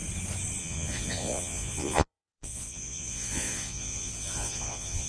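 Crickets chirring steadily at several high pitches over a low background hum; everything cuts out completely for a moment a little over one and a half seconds in.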